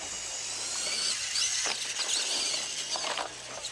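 Electric RC monster truck's motor whining high, rising and falling as the throttle is worked, over a steady background noise, with a few sharp knocks partway through.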